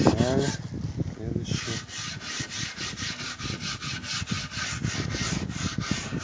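Hand-sanding a primed wooden stair tread with fine 120–150 grit abrasive mesh: quick back-and-forth rubbing strokes, about four a second, with a short pause about half a second in. The sanding takes off the grain fibres raised by the primer, bringing the wood to a matte finish.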